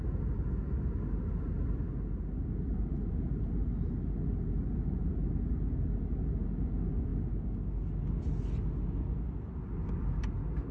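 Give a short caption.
Steady cabin noise of an Airbus A321neo in cruise: a loud, even rush of airflow and its Pratt & Whitney PW1100G geared turbofan engines.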